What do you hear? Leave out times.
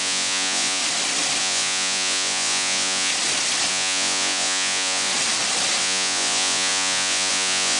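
Steady, even rushing noise of falling water, a constant hiss with no breaks.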